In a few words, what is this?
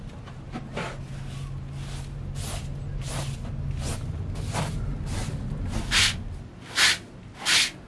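broom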